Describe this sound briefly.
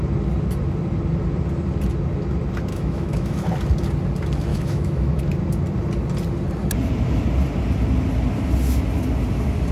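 Cabin noise inside an Airbus A319 taxiing on the ground: a steady low rumble of the engines at taxi power with a constant droning hum.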